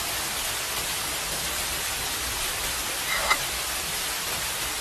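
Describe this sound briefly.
Steady, even hiss of background noise.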